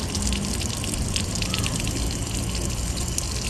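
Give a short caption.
Water dripping and trickling down a wet stone wall.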